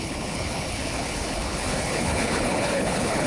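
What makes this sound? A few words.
ocean waves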